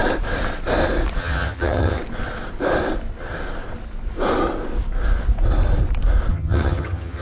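A cyclist breathing hard and fast, about two heavy breaths a second, from the effort of pedalling uphill, with a low rumble building in the second half.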